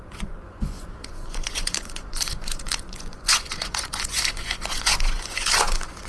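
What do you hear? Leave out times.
Foil wrapper of a trading card pack being torn open and crinkled, after a few soft taps.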